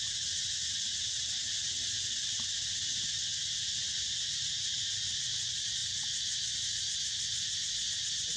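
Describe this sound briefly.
Steady insect chorus from the surrounding forest: a dense, high-pitched buzzing that holds at an even level without a break.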